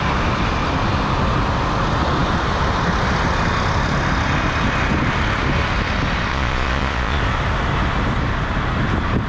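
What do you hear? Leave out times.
Steady road and traffic noise of a car driving through city traffic.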